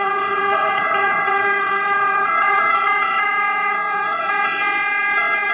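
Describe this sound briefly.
Sirens of several civil-protection emergency vehicles sounding at once as they drive past in convoy, their tones overlapping into a loud, steady wail.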